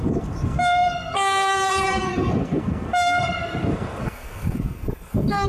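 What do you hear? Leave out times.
Electric train horns sounding repeatedly.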